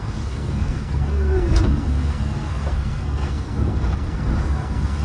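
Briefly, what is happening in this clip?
Catamaran under way with its engine running in a steady low drone, water and wind rushing past.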